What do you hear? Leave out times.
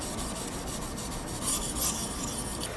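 A fluid-wetted Boride T2 600-grit sharpening stone on a guided rod sharpener rubbing back and forth along a knife edge of CPM 20CV powder steel.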